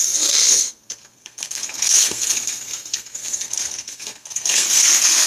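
Christmas wrapping paper being torn and crinkled as a present is unwrapped, in several bursts of ripping.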